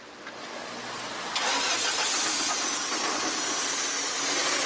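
VAZ 2110's carburettor engine cranked on the starter in a start attempt, a loud, noisy sound that begins sharply about one and a half seconds in and stops abruptly about three and a half seconds later. The engine is suspected of having water in its petrol.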